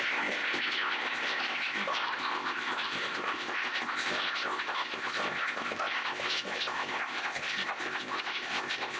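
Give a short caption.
A motor-driven machine running steadily and loudly, a dense rattling din that does not let up.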